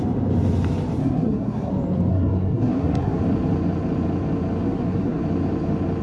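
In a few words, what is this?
bus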